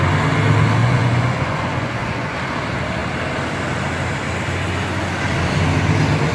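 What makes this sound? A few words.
fire truck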